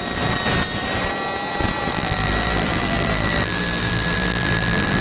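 The small electric motor and propeller of an ultra-micro RC plane whining steadily over wind and radio hiss, heard through the onboard FPV camera's audio. About three and a half seconds in, the whine steps slightly lower in pitch.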